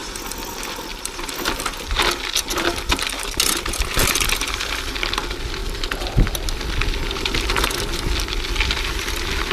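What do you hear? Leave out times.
Mountain bike riding over a dry dirt singletrack: a steady rumble of tyres on the trail, broken by frequent sharp rattles and clacks from the bike jolting over bumps.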